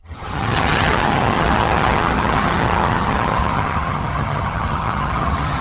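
Road traffic noise with wind rumbling on the microphone, fading in just after the start.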